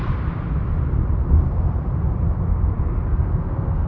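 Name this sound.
tennis ball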